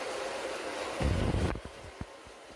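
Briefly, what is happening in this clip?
Lionel 646 steam locomotive pulling a 2046W whistling tender on O gauge tinplate track.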